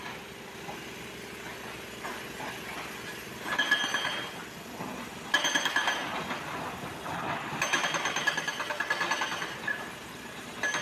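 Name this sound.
heavy machinery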